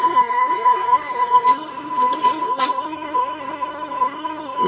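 Steady 1 kHz sine test tone with faint overtones at two and three times the pitch, coming from the KT88 drive stage's interstage transformer. A few faint clicks in the middle and near the end.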